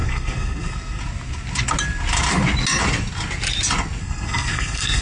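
Remote-controlled rear loading ramp of a wheelchair-access vehicle being raised by its mechanism: scattered mechanical clicks and clanks, the sharpest about three seconds in.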